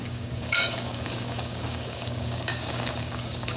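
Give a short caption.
Chicken sizzling loudly in a hot wok on high heat.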